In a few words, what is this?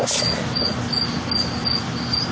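cricket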